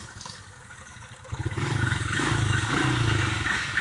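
ATV (four-wheeler) engine running close by, quieter at first, then growing loud about one and a half seconds in and fading again near the end.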